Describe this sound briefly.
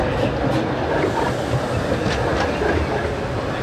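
Red articulated low-floor city tram passing close by, its steel wheels running on the track with a steady rumble and a dozen or so sharp, irregular clicks and knocks.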